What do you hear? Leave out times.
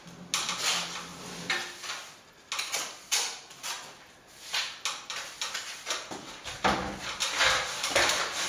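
Plastering trowel scraping and spreading sand-and-plaster render into a wall chase in short, irregular strokes.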